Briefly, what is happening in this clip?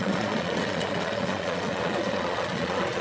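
1964 Miele Automatic 416 washing machine tumbling a wet load of whites.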